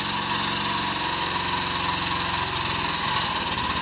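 Hydraulic pump of a CH-70 35-ton hydraulic hole punch running steadily, driving the punch into a 3/8-inch steel bar. Near the end the sound begins to pulse, about five times a second.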